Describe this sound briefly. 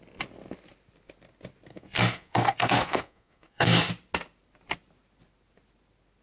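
Hard plastic clacks and knocks of a VHS cassette being handled, set into its plastic clamshell case, and the case shut.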